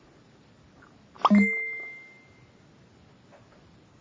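A single sharp, bell-like ding about one and a half seconds in, ringing on briefly with a clear tone that fades within about a second.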